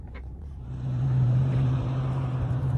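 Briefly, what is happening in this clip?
Car engine and road noise.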